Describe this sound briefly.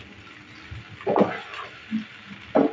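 A few short, faint scrapes and taps of a metal spatula against a china plate and a frying pan as scrambled egg is pushed into the noodles.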